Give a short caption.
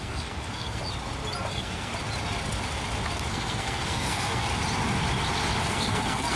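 Diesel locomotive hauling a passenger train as it approaches, its low rumble growing steadily louder.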